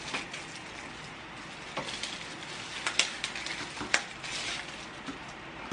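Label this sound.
vacuum cleaner parts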